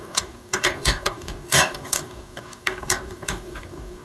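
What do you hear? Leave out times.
Small preset torque wrench clicking as it is turned on scope mounting-ring screws, the click that signals the set torque has been reached. Four louder sharp clicks come at uneven intervals, with lighter ticks between them.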